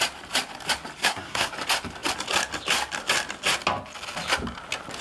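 Banana flower being sliced on a mandoline slicer over a pot, with a quick, even run of scraping slicing strokes, about three a second.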